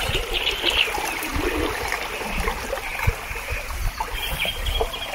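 Water trickling and splashing gently at a small boat among reeds, with small birds chirping throughout.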